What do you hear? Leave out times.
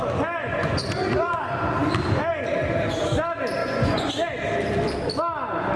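Live basketball game sounds on a gym floor.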